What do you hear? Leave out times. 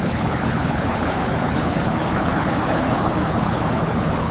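Subaru Impreza WRX STi (GC8) turbocharged flat-four idling steadily, heard at the exhaust tailpipe.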